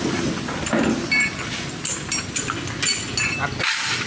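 Irregular sharp metal clinks, several with a brief ring, from a steel gear puller being handled and its screw worked with a bar; the loudest clink comes near the end.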